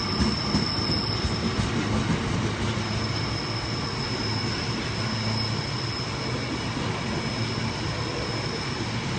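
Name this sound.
freight train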